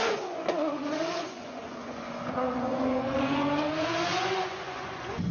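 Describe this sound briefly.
Nissan Skyline GT-R R34 twin-turbo straight-six engines accelerating hard on two separate runs.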